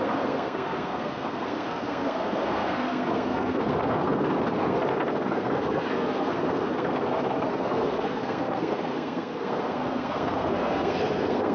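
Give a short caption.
Westland Sea King helicopter in low display flight: a steady rapid beat of the main rotor over the whine and rush of its twin turboshaft engines, swelling and easing a little as it turns and passes.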